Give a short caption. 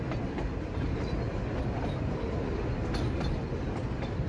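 Puffing Billy's narrow-gauge carriages rolling along the track: a steady rumble and rattle, with the wheels clacking irregularly over the rail joints.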